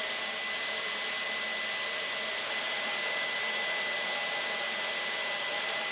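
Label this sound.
vacuum cleaner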